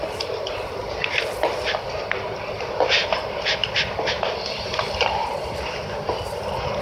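Coffee-shop background noise: a steady murmur with scattered sharp clicks and clatters of cups and dishes, several a second at times.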